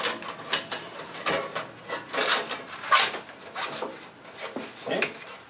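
A sanding belt being fitted by hand onto a wet belt sander's wheels, with the motor off: irregular rubbing, scraping and small knocks of the belt against the machine. One sharper scrape stands out about three seconds in.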